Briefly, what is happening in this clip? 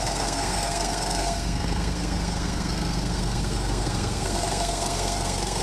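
A museum toy train's engine running with a steady hum.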